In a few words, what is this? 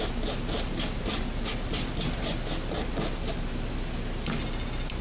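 plastic wrap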